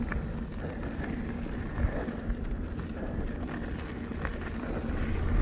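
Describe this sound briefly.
Wind buffeting the camera microphone over tyre and trail noise from a mountain bike being ridden on dirt singletrack.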